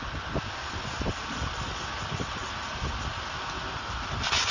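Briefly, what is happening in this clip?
Slide hammer pulling dents from a steel car door.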